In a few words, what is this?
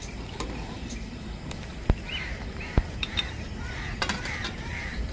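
bird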